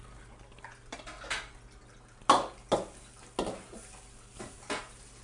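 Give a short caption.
A metal ladle scraping and clanking against a wok as stir-fried noodles are scooped out and served, in irregular sharp clinks and scrapes.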